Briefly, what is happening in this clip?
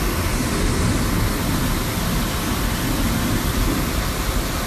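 Pressure-washer spray hissing steadily against silkscreen frames as they are washed out in a screen-printing washout booth.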